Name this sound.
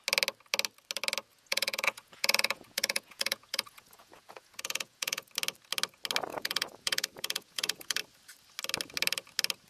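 saw and chisel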